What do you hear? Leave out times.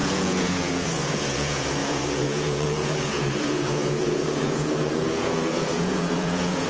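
A pack of speedway motorcycles racing round the track, their 500cc single-cylinder methanol engines running loud with the pitch rising and falling through the bends.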